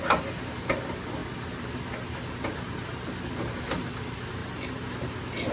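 A few light metal clicks as a go-kart centrifugal clutch is slid onto the engine's crankshaft and its key lined up, over a steady low hum. A louder burst of noise comes near the end.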